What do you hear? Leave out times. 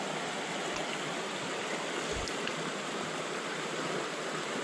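Stream water rushing over rocks, a steady hiss.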